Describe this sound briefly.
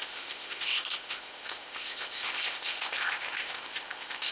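A sheet of origami paper being folded and creased by hand: faint, irregular rustles and crisp crackles of the paper, with occasional sharper clicks as folds are pressed flat.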